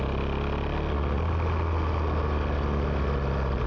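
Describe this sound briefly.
Racing kart engine recorded onboard, running continuously with its pitch rising and falling again and again as the kart accelerates and lifts.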